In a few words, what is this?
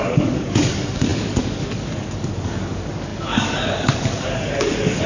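grappling mat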